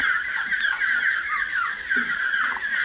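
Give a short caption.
A large flock of young desi (indigenous) chicken chicks peeping continuously, many short high cheeps overlapping into a steady chatter.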